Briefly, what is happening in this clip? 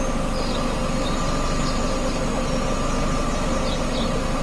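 Steady low rumble of a car driving, with a faint constant hum and a few faint short high chirps now and then.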